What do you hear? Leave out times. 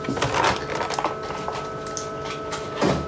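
Food jars and bottles being set into a refrigerator's plastic door bins: scattered light knocks and clatters.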